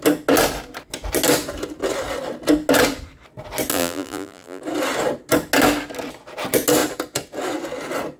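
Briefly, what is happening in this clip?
Tech Deck fingerboard being flicked, popped and landed on a tabletop and plastic ramp: repeated sharp clacks of the small deck and wheels striking the surface, with brief rolling in between.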